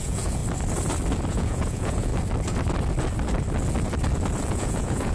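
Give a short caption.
Wind buffeting the microphone held out of a moving train's window, over the steady rumble of the coaches running on the rails.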